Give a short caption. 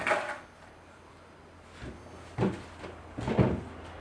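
Skateboard tricks on concrete: the board's tail pops, the deck clacks and flips, and the wheels slap down on landings, over and over, with short bits of wheel roll between.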